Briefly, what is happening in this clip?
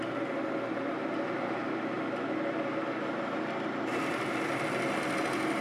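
Roll-in metal-cutting bandsaw running and sawing through a flat metal bar, on its first cut after a rebuild with the wrong blade and drive belt fitted.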